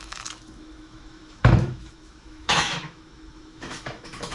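Kitchen handling knocks: one solid thud about one and a half seconds in, a brief rattling noise a second later, and a few fainter knocks near the end.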